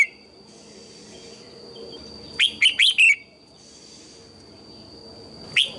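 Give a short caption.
Red-whiskered bulbul singing.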